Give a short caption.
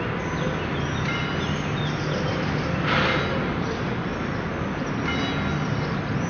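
Town ambience heard from high above.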